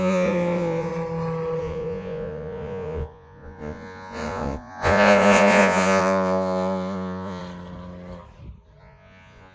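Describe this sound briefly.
BTCC touring cars' turbocharged 2.0-litre four-cylinder engines at high revs as cars pass one after another.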